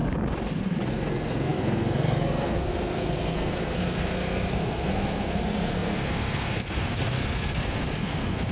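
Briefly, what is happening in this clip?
Go-kart engine running under throttle, heard from the kart itself.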